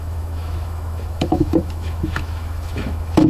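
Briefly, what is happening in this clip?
Small axe chopping into a sawn block of cedar: scattered sharp wooden knocks.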